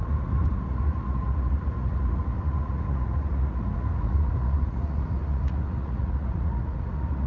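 Inside the cabin of a 2012 Nissan Sentra 2.0 cruising at highway speed: a steady low rumble of road and tyre noise, with the engine running at about 2,000 rpm. A faint, steady high whine runs through it.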